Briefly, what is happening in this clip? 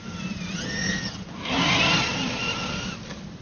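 Electric motor and gearbox of an RC scale crawler truck whining faintly as it climbs out of a creek and up a grassy bank, the pitch rising and falling with the throttle.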